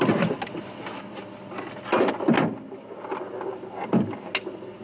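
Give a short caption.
Electric winch on a Jeep Wrangler running.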